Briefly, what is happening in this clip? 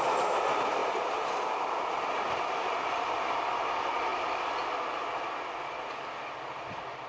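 Diesel-hauled train of passenger coaches running through at speed, a steady rumble of wheels on the rails.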